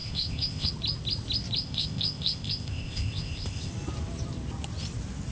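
A bird singing: a fast run of about a dozen short, high notes, each dropping in pitch, about five a second. A softer run of four notes follows, over a low steady rumble.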